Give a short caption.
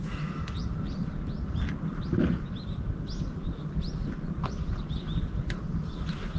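Small birds chirping and calling in many short notes over a steady low background rumble.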